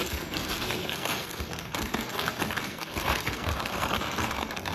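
Thin plastic packaging crinkling and rustling continuously as a plastic bag is handled.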